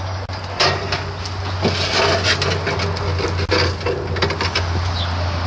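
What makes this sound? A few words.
roasting tray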